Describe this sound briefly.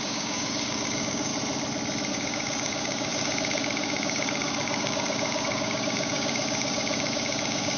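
Hi-Tech air compressor running steadily, with the hiss of compressed air and paint from a gravity-feed spray gun over it.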